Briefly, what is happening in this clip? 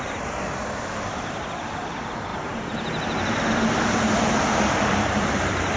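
Expressway traffic passing: several vehicles one after another, each swelling and fading with tyre and engine noise.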